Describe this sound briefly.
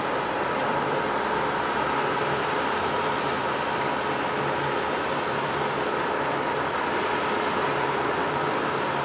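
Heavy demolition machinery running steadily: a constant mechanical drone with a steady whine over a low rumble.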